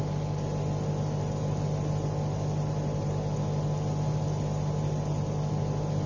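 Steady low hum with a faint even hiss underneath, unchanging throughout.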